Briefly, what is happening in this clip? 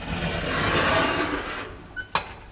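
PH-Company hydraulic elevator at work. A low hum runs.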